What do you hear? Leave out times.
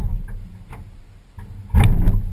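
Knocks and bumps from the BMW E30 drift car's body as the driver climbs in.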